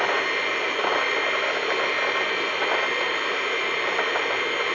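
Seagate ST-251 MFM hard drive seeking as the PC boots DOS from it: faint irregular clicks over a steady hiss with a faint high whine.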